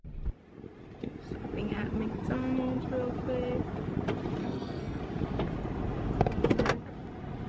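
Car interior noise: a steady low rumble from the car running, heard from inside the cabin, with faint voices in the middle and a few sharp clicks near the end.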